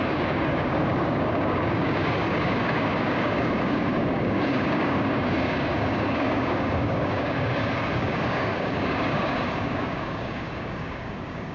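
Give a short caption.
Airbus A300 cargo jet landing: steady jet engine noise with a faint whine.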